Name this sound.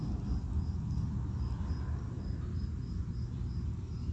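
chirping animal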